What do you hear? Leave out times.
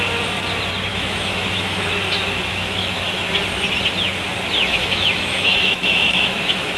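Steady buzzing of summer insects, with a faint low hum underneath.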